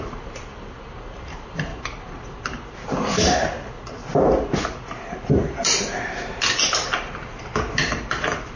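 Scattered metallic clinks and knocks of a piston ring compressor and hand tools against a Mercury L6 outboard's cylinder block as a piston and its rings are worked down into a bore. The loudest knock comes about four seconds in.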